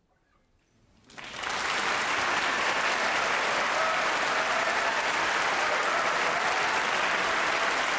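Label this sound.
audience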